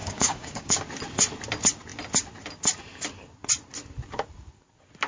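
MityVac hand pressure pump being worked with short, sharp strokes about twice a second, pumping the line up to leak-test a boost control solenoid. The strokes thin out and stop about four seconds in.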